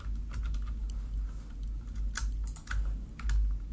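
Computer keyboard typing: irregular, scattered keystrokes as code is entered.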